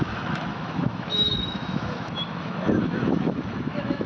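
Street traffic noise: vehicles passing on a wet road, with a short high beep about one and a half seconds in.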